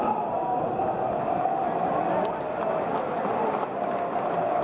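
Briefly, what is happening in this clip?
Football stadium crowd singing a chant, many voices holding a wavering tune over general crowd noise.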